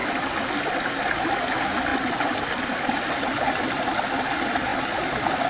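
Small forest waterfall and stream running steadily: an even, unbroken rush of water.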